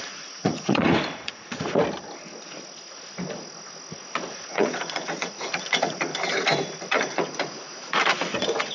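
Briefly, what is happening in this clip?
Boards and steel clattering on a Norwood portable band sawmill as lumber is set down and the log is clamped on the mill bed: a string of knocks and clanks.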